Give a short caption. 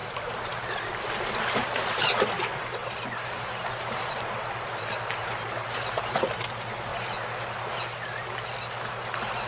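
Outdoor ambience.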